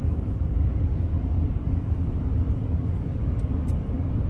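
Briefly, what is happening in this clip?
Steady low rumble of engine and tyre noise inside a vehicle's cabin while cruising at highway speed.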